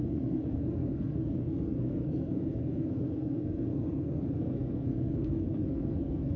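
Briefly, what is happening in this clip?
Steady cabin roar of a Boeing 737-700 in flight, heard from a window seat over the wing: the low rumble of its CFM56 engines and the rushing air.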